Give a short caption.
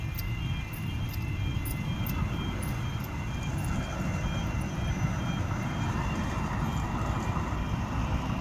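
Road traffic running by at a level crossing, a steady low rumble with wind on the microphone.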